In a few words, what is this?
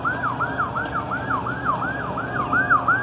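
siren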